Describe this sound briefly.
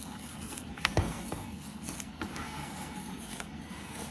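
Hands kneading soft, watery corn masa dough in a plastic bowl: squishing and pressing with scattered short knocks of hand against bowl.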